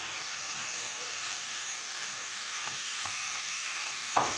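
Marinated chicken pieces sizzling steadily in hot butter in a non-stick frying pan as a spatula spreads them out, the start of high-flame frying. A brief louder sound near the end.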